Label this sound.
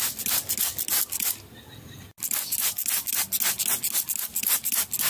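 spray bottle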